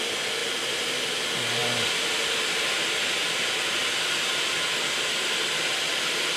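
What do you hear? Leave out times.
Steady, loud hiss of a vintage steam car's boiler being blown down through its open bottom valves. Superheated water at about 600 psi flashes into steam as it blasts out under the car, clearing mud and sediment from the boiler bottom.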